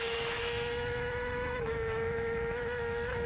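Superstock racing motorcycle engine held at high revs, a steady high-pitched buzz whose pitch barely changes, with a slight dip about one and a half seconds in.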